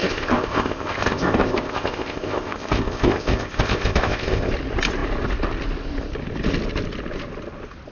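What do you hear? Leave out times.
Santa Cruz Bullit e-mountain bike rolling down a steep dirt singletrack: tyres crunching over dirt and leaf litter, with a constant, irregular rattle of clicks and knocks from the bike over bumps and a low rumble beneath.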